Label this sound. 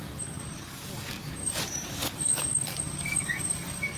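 traffic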